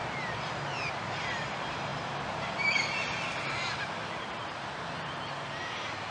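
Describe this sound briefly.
Noisy miners giving harsh calls in scattered bursts.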